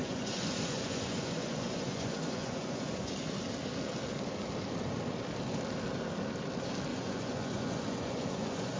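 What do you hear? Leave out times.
Steady whirring of a Traeger Ranger pellet grill running, its fan going.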